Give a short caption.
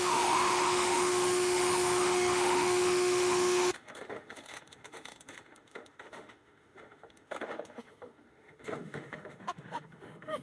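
A loud, steady whine of an electric motor appliance, such as a vacuum cleaner or blow dryer, with a held tone.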